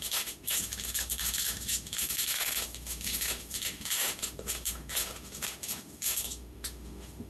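Foil wrapper of a football trading-card pack being torn open and crinkled: a run of short crackling rustles, loudest about two and a half seconds in, dying away near the end.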